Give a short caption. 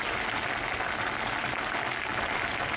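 A pot of doenjang soup with spring chives, tofu and vegetables at a full rolling boil, giving a steady, dense crackle of bursting bubbles.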